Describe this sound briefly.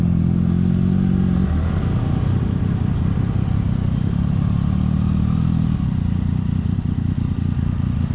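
Motorcycle riding noise at about 60 to 80 km/h: wind rushing over the microphone over a Yamaha R15 V3's engine.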